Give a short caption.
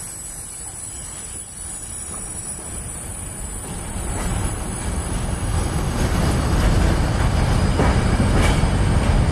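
A long freight train of container wagons rolling past, its wheels and cars rumbling steadily with thin high squeals from the wheels.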